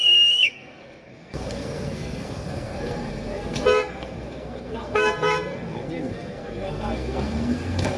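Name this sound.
car horn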